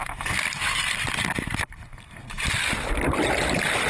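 Splashing and churning river water as the camera plunges into it, with a brief dip about two seconds in, then a loud, steady underwater rush of bubbles.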